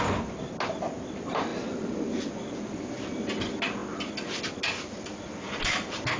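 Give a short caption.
Irregular sharp clicks and knocks of hand work with tools and fittings on an air conditioner installation, with steps on an aluminium stepladder, about a dozen louder knocks spread through.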